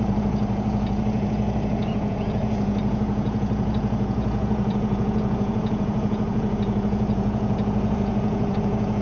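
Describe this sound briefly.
Kenworth T680 semi truck's diesel engine idling steadily while the tractor-trailer reverses slowly into a dock, an even drone with a constant low hum.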